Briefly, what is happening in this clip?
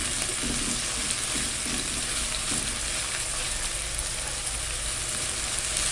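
Chopped onion, garlic and ginger sizzling in oil in a non-stick pan, the sizzle growing steadily louder as the oil heats.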